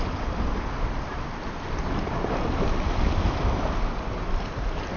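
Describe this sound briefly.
Steady rush of wind and water washing at the shoreline, with wind rumbling on the microphone.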